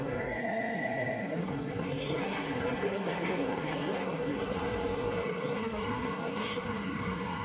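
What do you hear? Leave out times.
Inside a Bombardier Innovia ART 200 metro car running underground: a steady loud running noise with several steady humming tones.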